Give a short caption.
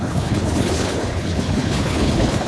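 Freight train passing close by.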